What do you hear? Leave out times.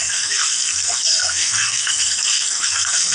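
Water dripping and trickling from a mossy rock overhang into a shallow pool, a steady splashing of many small drops.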